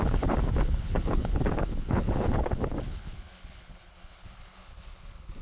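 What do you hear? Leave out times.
DJI Phantom 3 Professional quadcopter taking off close by: its propellers' steady whine under heavy gusty buffeting of the microphone as it lifts past low overhead.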